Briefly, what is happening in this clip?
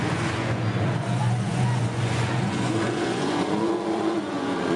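Engines of several demolition derby cars running and revving together.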